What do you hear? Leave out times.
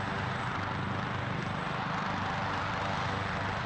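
State police helicopter sitting on the ground with its engine running and rotors turning, giving a loud, steady rotor and engine noise.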